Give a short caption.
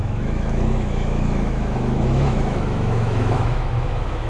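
Motorcycle engine running at low speed as the bike is ridden slowly.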